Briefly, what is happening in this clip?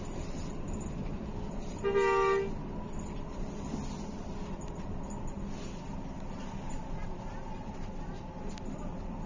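Intercity bus driving on the highway, heard from inside the cab: a steady engine and road drone.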